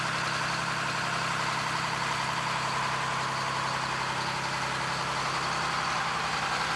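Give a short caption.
Fire truck engine running steadily.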